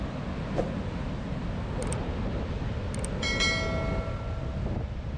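Strong wind buffeting the microphone over the rumble of surf on a rough sea. A brief ringing tone sounds about three and a half seconds in.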